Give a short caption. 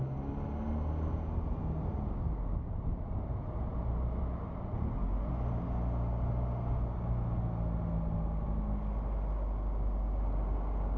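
Car engine and road noise picked up by a hood-mounted camera while driving.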